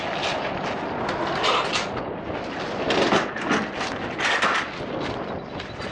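Irregular knocks, scrapes and rustling from footsteps and a plastic bucket of trout feed being handled and lifted off a wooden flatbed truck bed, over a steady rushing noise.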